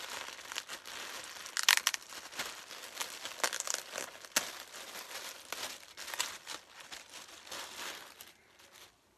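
Clear plastic packaging bag crinkling and crackling as it is handled and opened, with sharp crackles throughout, the loudest a little over one and a half seconds in. It stops about a second before the end.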